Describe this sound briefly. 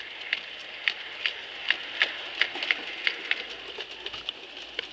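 Garden-scale model freight train rolling past.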